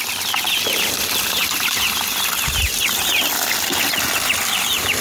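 A flock of young chickens peeping: many short, falling chirps over one another, with a few scattered clicks.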